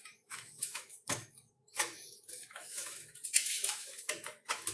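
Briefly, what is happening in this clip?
Irregular clicks, taps and rustling of hands working inside a desktop computer case as a CPU cooler is fitted back onto the motherboard and cables are pushed aside.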